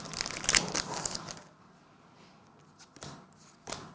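Plastic trading-card booster-pack wrapper crinkling for about two seconds, then a couple of soft clicks as the cards are handled.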